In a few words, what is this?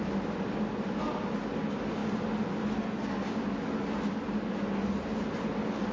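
hum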